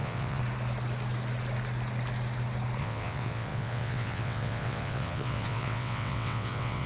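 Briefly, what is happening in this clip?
Warm-water discharge outfall pouring into the river: a steady rush of churning water over a constant low hum.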